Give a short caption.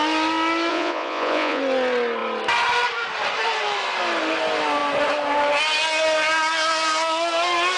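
Race car engine, from an open sports-prototype hillclimb car, accelerating hard at high revs. Its pitch climbs and drops back at each gear change.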